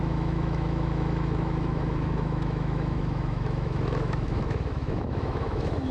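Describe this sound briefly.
A small engine running steadily at an even speed, with a constant low hum.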